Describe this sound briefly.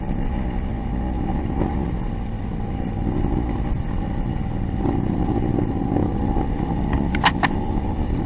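Dirt bike engine heard from on the bike, running at low speed with the throttle opening and closing in short surges over a rutted, muddy trail.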